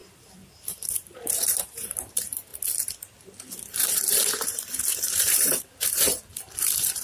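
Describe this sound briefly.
Plastic snack wrappers crinkling faintly as a baby grabs and shakes them, in irregular bursts of rustling.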